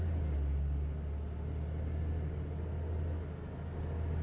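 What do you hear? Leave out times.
Denning Phoenix low-floor bus heard from inside the passenger cabin while driving: a low engine drone that steps up and down in pitch a few times.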